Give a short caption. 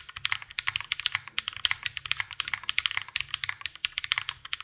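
Continuous fast typing on a Prime Keyboards Meridian custom mechanical keyboard with lubed and filmed Glorious Panda tactile switches and Domikey Classic Dolch keycaps: a dense stream of keystroke clacks with a few brief pauses.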